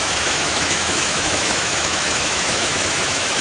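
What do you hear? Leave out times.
Rain falling steadily on trees and foliage: a dense, even hiss that holds without a break.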